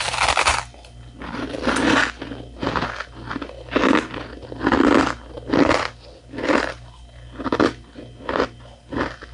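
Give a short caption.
Ice being bitten and chewed close to the microphone.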